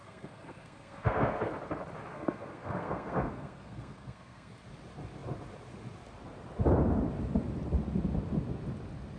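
Thunder: a sudden sharp clap about a second in that crackles and rolls for a couple of seconds, then a second loud clap about six and a half seconds in that rumbles on and slowly fades.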